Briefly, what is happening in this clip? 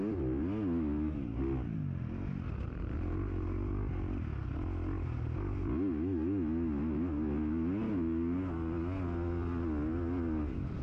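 Dirt bike engine revving up and down again and again as it is ridden, its pitch rising and falling with throttle and gear changes.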